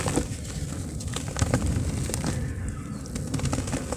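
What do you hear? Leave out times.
Hands crumbling lumps of soft dirt, with gritty crackling and crumbs pattering down onto loose soil.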